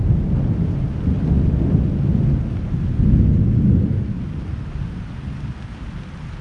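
Thunder rumbling over steady rain, swelling near the start and again about three seconds in, then dying away.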